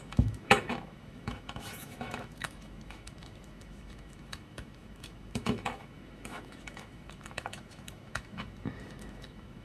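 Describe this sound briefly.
Small plastic toy parts from a Kinder Surprise egg handled and snapped together: scattered light clicks and taps mixed with brief crinkly rustles.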